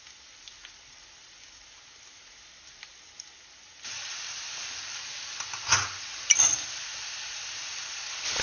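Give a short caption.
Garlic cloves sizzling in oil in a frying pan.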